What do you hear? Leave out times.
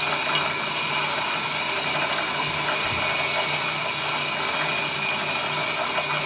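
Drill press motor running steadily while an end mill cuts a bite-plate pocket into a metal saxophone mouthpiece, with a few light clicks.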